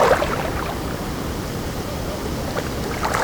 on the calm side of the peninsula
the city, the country & me: october 3, 2010
Middelhagen, Germany, 3 October 2010, 16:53